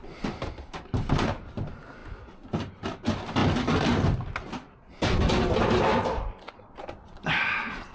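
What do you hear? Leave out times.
Knocks, thuds and clattering of monitors and scrap being handled and set down.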